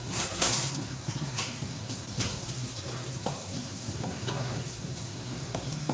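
Lachha parathas frying on a large flat griddle (tawa), sizzling steadily, with metal tongs clicking and scraping against the griddle several times as the breads are turned and moved.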